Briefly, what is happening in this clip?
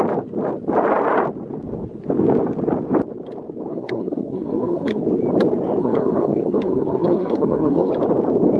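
A flock of greater flamingos calling.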